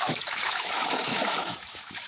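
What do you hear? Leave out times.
Fish thrashing in a net bag held in shallow water, in irregular bursts of splashing.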